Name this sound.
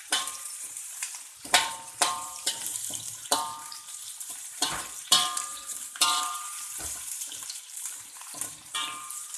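wok stir-frying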